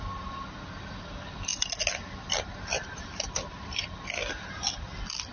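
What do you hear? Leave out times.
Krupuk crackers crunching as they are bitten and chewed.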